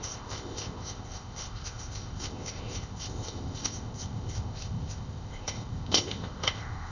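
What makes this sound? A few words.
nut on threaded rod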